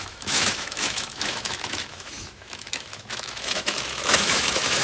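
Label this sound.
plastic bag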